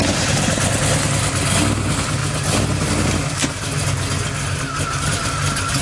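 Rock crawler buggy's engine running steadily under load as it crawls up over boulders, with one sharp click about halfway through.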